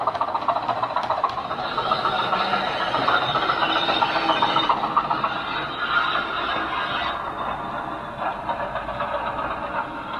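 A model Class 205 'Thumper' diesel-electric unit's DCC sound decoder plays the recorded running sound of its English Electric diesel engine through a small speaker. The model's wheels rattle over the track alongside it. The sound eases off somewhat about seven and a half seconds in.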